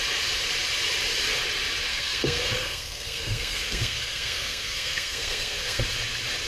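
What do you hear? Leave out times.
Vermicelli noodles sizzling in a hot wok as a wooden spatula stirs and tosses them, with a few brief knocks of the spatula against the pan.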